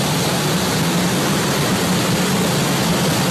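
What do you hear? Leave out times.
Tour boat's engine running steadily with a low drone, under a loud rush of wind and water noise.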